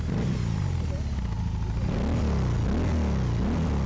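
BMW R 18's 1800 cc two-cylinder boxer engine running. About halfway through it is revved in a quick series of throttle blips, the pitch rising and falling with each one.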